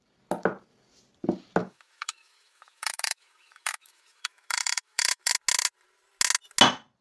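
Hammer blows driving a new ball bearing into a motorcycle engine's aluminium crankcase, struck through an old bearing used as a drift: a series of short, irregular knocks, several coming in quick runs.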